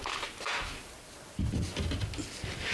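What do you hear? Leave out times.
Knocks, scrapes and thuds of a large sheet of cement backer board being handled and set against wooden wall studs.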